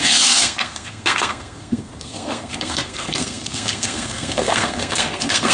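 Gift wrapping paper tearing and rustling as a child rips it off a boxed present, with a loud rip about half a second in and shorter tears and crinkles after.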